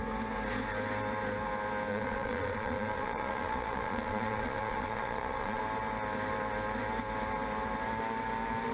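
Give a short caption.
Mercury racing outboard on a tunnel raceboat running at high speed. Its note holds near-steady with small dips and rises in pitch, over rushing water spray and wind.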